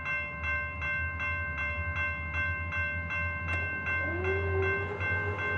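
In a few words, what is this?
crossing bell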